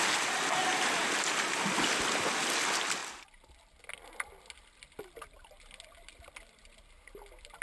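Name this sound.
underwater water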